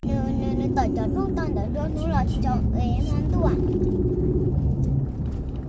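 Steady low rumble of a car driving on a paved road, heard from inside the cabin, under a person talking. The sound drops out completely for a moment about a third of half a second in.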